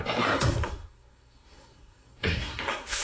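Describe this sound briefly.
Hand tools and small parts handled and set down on a wooden workbench: three bursts of handling noise.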